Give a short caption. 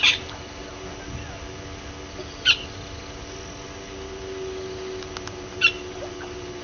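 Wild birds calling.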